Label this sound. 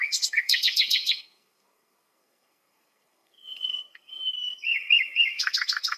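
songbird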